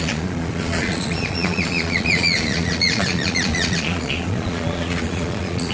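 A bird gives a quick run of short, repeated chirps, about four a second, for a couple of seconds, over a low background rustle.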